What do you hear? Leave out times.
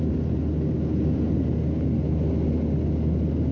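Steady, unchanging drone of an airplane in flight, heard inside the passenger cabin: deep, even engine and airflow noise.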